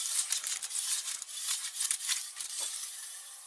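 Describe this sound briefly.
Fiskars StaySharp Max push reel mower cutting grass: its spinning reel makes a faint whirring, rasping swish that swells and fades again and again as the mower is pushed back and forth.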